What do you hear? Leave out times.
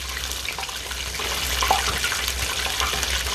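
Battered chicken pieces deep-frying in a pot of hot oil: a steady sizzle over a low hum.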